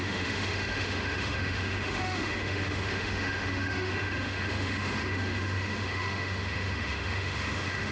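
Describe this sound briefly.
Diesel train working hard up a steep 1-in-50 grade. Its engines make a steady, loud low drone, with thin high-pitched whines held over it.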